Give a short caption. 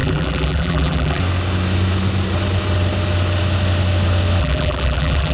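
Car engine and road noise heard inside the moving car's cabin, a steady low hum.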